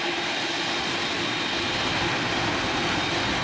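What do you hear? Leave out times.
Twin jet engines of a Boeing 777 at high thrust on the takeoff roll.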